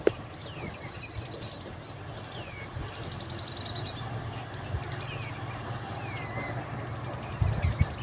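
Small birds calling over and over, each call a quick falling whistle or a short fast trill, about once a second, over a faint low rumble. A few low thumps near the end.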